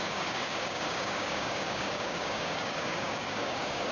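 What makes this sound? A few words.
ocean waves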